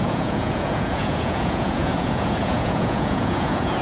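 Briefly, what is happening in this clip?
Steady rushing water, an even continuous noise with no breaks or separate strikes.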